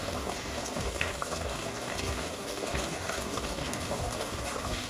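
Pot of chicken curry in coconut milk boiling on the stove: a steady bubbling hiss with small scattered pops.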